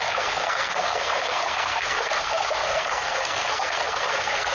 種瓜坑溪, 埔里鎮成功里, Taiwan - sound of the stream
The sound of the stream
Zoom H2n MS+XY +Spatial audio
Puli Township, Nantou County, Taiwan, 27 July 2016